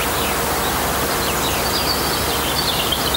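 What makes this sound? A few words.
outdoor ambience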